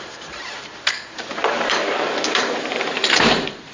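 A door being handled and shut: a few sharp clicks and knocks, then a longer scrape about three and a half seconds in.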